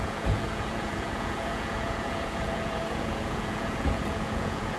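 An engine idling with a steady hum, with two short low thumps, about half a second in and about four seconds in.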